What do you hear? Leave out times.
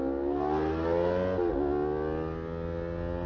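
Yamaha R3's 321 cc parallel-twin engine through an Arrow aftermarket exhaust, accelerating hard with the revs climbing steadily.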